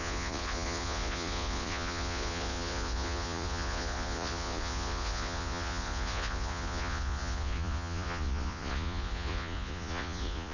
St. Gallen (CH), fountain
park near museum/theatre. recorded june 8, 2008. - project: "hasenbrot - a private sound diary"
Saint Gallen, Switzerland